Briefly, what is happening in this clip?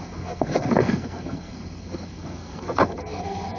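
Knocks, clatters and scrapes of hands and fishing gear against a plastic boat hull while a hooked bass is worked free of a snagged limb.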